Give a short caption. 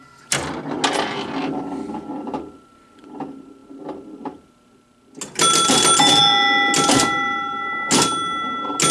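Gottlieb Airport electromechanical pinball machine in play: relays and stepper units clicking and clattering as one ball ends and the next is served.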